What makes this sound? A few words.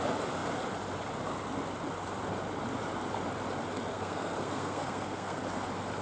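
waves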